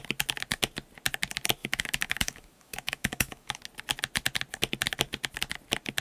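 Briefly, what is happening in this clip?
Typing test on a KBD67 Lite R2 mechanical keyboard with Blueberry Lemon frankenswitches (Outemu Silent Lemon housings, Outemu Blue stems, click jacket and two-stage 62 g springs) under MT3 keycaps. A fast, dense run of non-clicky tactile keystrokes bottoming out.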